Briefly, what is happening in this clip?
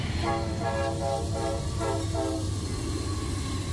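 Freight train passing close by: a steady loud run of tank cars and autorack cars over the rails, with wheel clatter.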